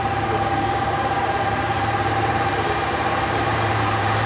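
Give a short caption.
JR West Kiya 141 track-inspection diesel railcar pulling away from the platform, its diesel engine running with a low hum that grows steadily louder as the train draws closer.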